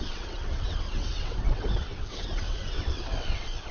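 Loud, uneven low rumble of wind buffeting the microphone on an open boat on choppy water.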